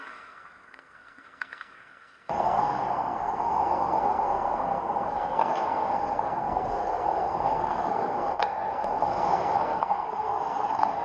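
Ice rink ambience with a few faint clicks, then about two and a half seconds in the sound jumps to a loud, steady rushing noise with a constant hum in it that runs on unchanged.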